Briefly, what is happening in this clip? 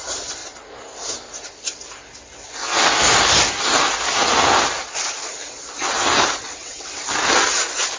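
Fine white powder tipped out of a small plastic tub into a large plastic bin, falling in several soft rushing pours.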